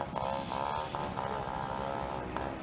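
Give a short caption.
Trials motorcycle engines revving on a steep dirt climb, the engine note rising and falling as the throttle is opened and eased, with more than one bike heard in turn.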